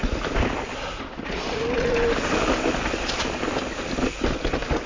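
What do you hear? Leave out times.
Mountain e-bike riding over a dirt trail: steady tyre and rolling noise with rattling and scattered knocks as the bike goes over bumps.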